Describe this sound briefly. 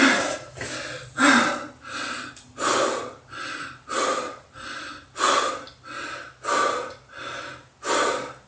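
A man panting hard.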